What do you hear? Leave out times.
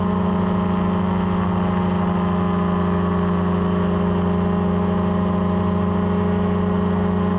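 Light aircraft's piston engine and propeller running steadily.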